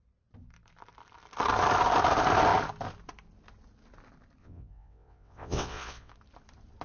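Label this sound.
pasta crushing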